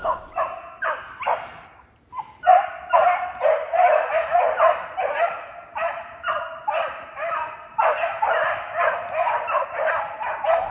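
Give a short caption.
A pack of beagles giving voice on a rabbit track: many overlapping, rapidly repeated bawls and yips as the hounds run the rabbit.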